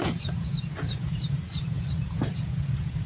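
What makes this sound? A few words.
hoe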